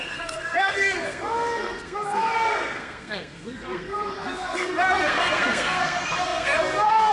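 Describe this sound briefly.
Several people's voices talking and calling out at once, overlapping.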